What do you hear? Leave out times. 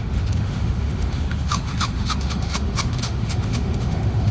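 Raccoon crunching dry coloured cereal rings: irregular clusters of sharp, crisp crunches.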